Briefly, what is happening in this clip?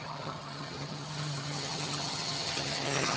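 Tri-ang R.357 Class 31 model diesel locomotive running round OO gauge track, its small electric motor humming steadily and its wheels rattling on the rails. The sound swells and fades several times as the train comes close and moves away.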